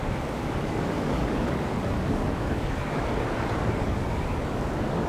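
Severe thunderstorm wind and rain from a derecho: a steady rush of noise without a break.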